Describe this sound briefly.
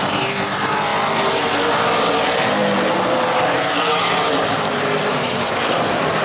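A pack of super late model stock cars racing, many V8 engines running hard at once on a short oval, with cars passing by several times.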